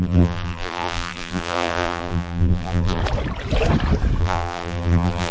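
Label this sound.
wind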